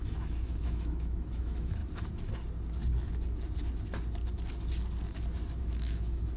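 Gloved hands handling and sorting a stack of baseball trading cards: light scratchy rubbing of card stock with small clicks, and a soft knock about three seconds in, over a steady low hum.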